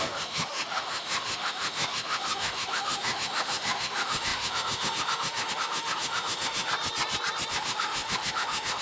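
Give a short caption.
Kirloskar 4R-1040 four-cylinder diesel being cranked on its electric starter motor in one long, continuous turn-over, a fast even chugging of compression strokes that starts abruptly. With the exhaust manifold off, the cranking pumps water out of the flooded cylinders through the open exhaust ports.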